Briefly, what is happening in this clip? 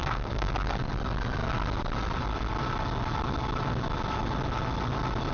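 Steady, loud rumble of a car being driven, heard inside the cabin through a dashcam's microphone: engine and road noise.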